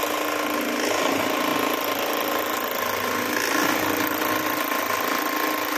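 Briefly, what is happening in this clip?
Industrial sewing machine running steadily as polypropylene woven sack fabric is fed through and stitched, amid machine hum.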